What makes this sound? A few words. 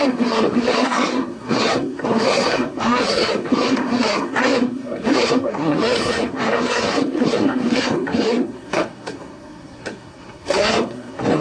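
car engine starter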